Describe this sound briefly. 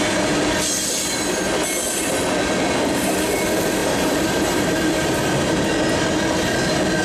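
Freight cars of a mixed manifest train rolling past close by: a steady rumble of steel wheels on the rails, with high, drawn-out wheel squeal tones held throughout.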